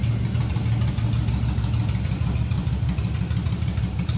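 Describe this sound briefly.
Yamaha Drag Star 1100's air-cooled V-twin idling steadily through aftermarket Cobra exhausts, with an even, deep bass note.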